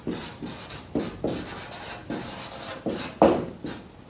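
Marker pen writing on flip-chart paper: a run of short, faint scratching strokes as the words are written out.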